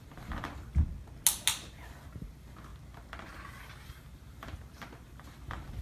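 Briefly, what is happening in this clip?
A handheld dog-training clicker.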